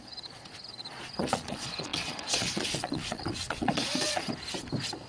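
A kitten's claws scrabbling on a plastic slide: a quick, irregular run of clicks and scratches that starts about a second in.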